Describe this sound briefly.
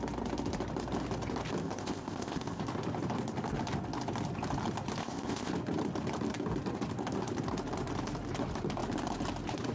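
Fishing boat under way, its inboard truck engine running steadily under the rush of water along the hull.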